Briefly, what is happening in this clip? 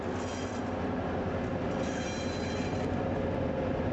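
Freight train of covered hopper cars rolling past: a steady rumble of wheels on rail with a held drone.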